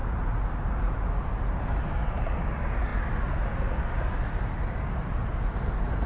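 Steady low rumble of road traffic on the causeway bridge.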